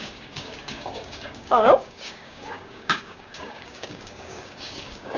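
Pet dogs close to the microphone making small dog sounds, among rubbing and tapping from a finger on the camcorder, with one sharp click a little after two and a half seconds in.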